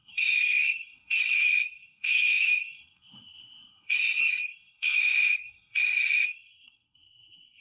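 Fire alarm horns sounding the temporal-three evacuation pattern: three loud, high-pitched blasts, then a pause, repeated three times. A fainter steady tone from another alarm device sounds in some of the pauses, out of step with the horns.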